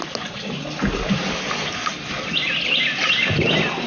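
A few sharp clicks right at the start, then a bird chirping a quick series of high notes about two and a half seconds in, over faint outdoor background noise.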